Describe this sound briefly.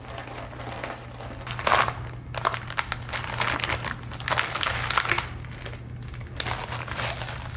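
Plastic packaging crinkling and rustling in irregular bursts as a grey plastic mailer and silvery zip-lock bags are unwrapped and handled.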